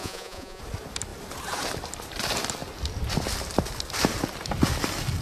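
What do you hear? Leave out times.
Footsteps crunching through fresh snow on the forest floor, irregular steps in two spells.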